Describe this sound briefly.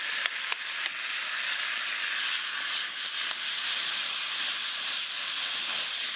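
Sliced onions sizzling in hot oil in a frying pan over a wood fire, with scattered light clicks of a utensil.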